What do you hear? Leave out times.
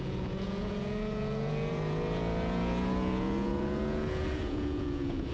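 Aprilia Tuono V4 1100 engine under hard riding, its revs climbing and dropping repeatedly as it accelerates and backs off, over steady wind noise.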